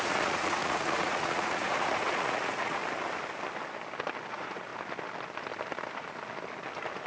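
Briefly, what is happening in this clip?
Heavy rain falling on a backpacking tent's fabric, heard from inside the tent.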